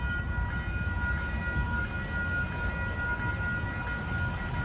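Railroad grade-crossing warning bell ringing steadily over a low rumble.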